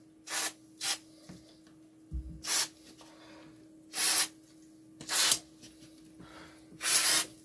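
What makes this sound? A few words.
spray can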